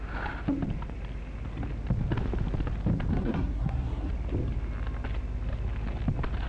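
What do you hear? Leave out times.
Sawmill-yard noise: irregular knocks and clatter over a rough, noisy rumble, with a steady low hum underneath.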